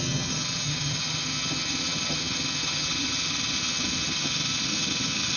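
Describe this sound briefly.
Transformer-type soldering gun buzzing steadily while switched on, heating its copper loop tip to solder thick transformer leads.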